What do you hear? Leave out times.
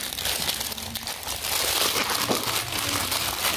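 Plastic packaging crinkling and crackling steadily as it is handled and opened by hand.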